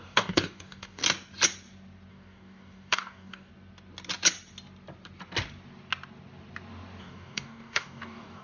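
AR-15 rifle being handled by hand, its magazine taken out and its sling hardware worked: a dozen or so irregular sharp clicks and clacks of metal and polymer parts, over a faint steady low hum.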